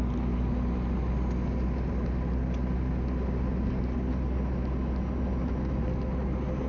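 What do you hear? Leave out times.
Car engine and tyre noise heard from inside the cabin while driving on a highway.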